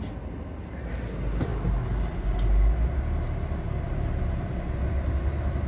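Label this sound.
car interior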